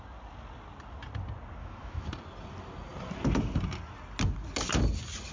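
Stunt scooter wheels rolling on tarmac, then four heavy knocks over about two seconds, starting about three and a half seconds in, as the rider throws himself onto his knee pads on a skatepark ramp and the scooter clatters down.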